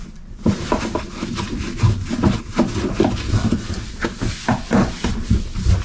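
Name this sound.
drill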